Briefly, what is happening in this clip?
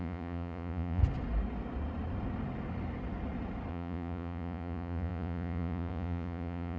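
Elegoo UV resin curing station running through its cure cycle: a faint, steady low hum from its turntable motor.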